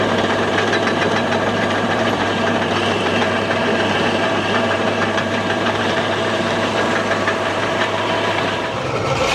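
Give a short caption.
Fiat Allis AD14-C crawler dozer's diesel engine running hard under load in a steady drone.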